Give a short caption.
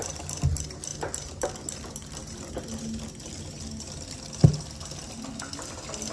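Robo Fish robotic fish toys running in a tub of water: their small battery motors buzz steadily as the tails wag, with a fine rattle. Two sharp clicks stand out.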